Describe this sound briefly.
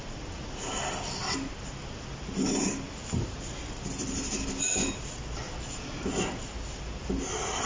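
Pencil hatching on paper: faint, scratchy strokes in short runs, with brief pauses between them.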